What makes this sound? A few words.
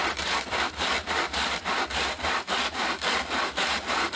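sanding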